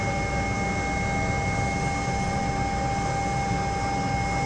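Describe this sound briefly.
CNC router running a job, its motors giving a steady mechanical whine while the spindle head moves across the bed.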